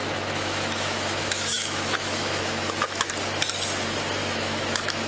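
Metal spatulas scraping and clicking on the stainless-steel cold plate of a rolled ice cream machine as frozen watermelon ice cream flakes are gathered and scooped up, over the steady low hum of the machine's refrigeration unit.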